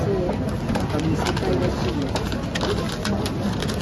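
Wrapping paper rustling and crinkling in short sharp bursts as it is folded and creased by hand around a gift box.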